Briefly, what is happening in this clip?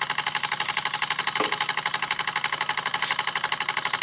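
RETROL SE-02 model steam engine running steadily under steam.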